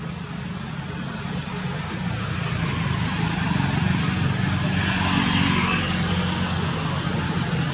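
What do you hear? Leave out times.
A motor vehicle's engine running as a low, steady hum.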